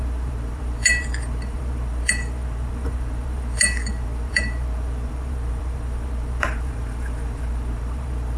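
Paintbrush tapping against a glass of rinse water: four sharp, ringing clinks, then a duller tap near the end.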